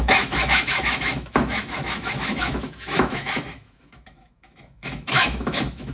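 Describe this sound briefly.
Hacksaw cutting thin stainless steel sheet, in several bursts of rapid strokes with pauses between.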